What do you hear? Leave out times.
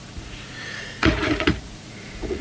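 Plastic packaging bag crinkling and rustling as a small CB radio is handled.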